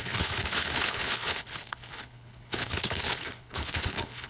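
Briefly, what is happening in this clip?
Pretzels being crushed with a rolling pin inside a sealed plastic bag.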